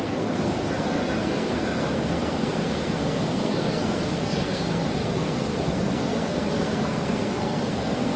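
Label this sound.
ambient noise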